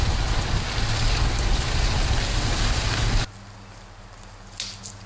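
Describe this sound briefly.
A vehicle's engine running steadily with wind noise on the microphone.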